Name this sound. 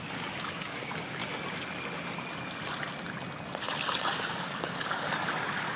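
flowing water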